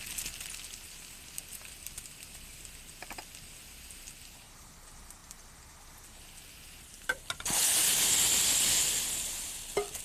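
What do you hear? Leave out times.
Sliced onions, bay leaves and dried red chillies sizzling in hot oil in an iron kadhai, with many sharp clicks and scrapes of the spatula as they are stirred; the sizzle slowly dies down.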